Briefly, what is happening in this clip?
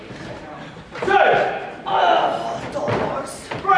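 Women's wrestling match: thuds and slams of bodies hitting the ring and canvas, mixed with loud shouts and yells, several of them falling sharply in pitch, echoing in a large hall.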